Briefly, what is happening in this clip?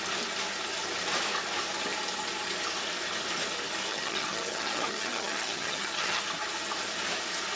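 Kitchen faucet running a steady thin stream of water into the sink basin.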